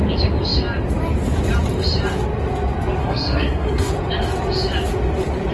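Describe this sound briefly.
Steady low running rumble inside the cabin of an Odakyu 60000-series MSE Romancecar electric train under way, with faint voices mid-way.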